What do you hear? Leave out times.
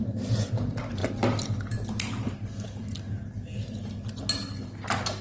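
Eating sounds: scattered light clinks and knocks of spoons and ceramic bowls, with chewing and the handling of boiled pork, over a low steady hum.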